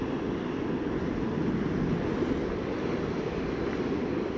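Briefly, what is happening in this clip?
Rough storm surf breaking and washing up a sandy beach.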